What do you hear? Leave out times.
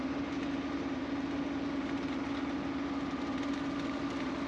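John Deere 6620 combine running steadily while harvesting corn, heard from inside the cab: an even machine drone with one constant hum.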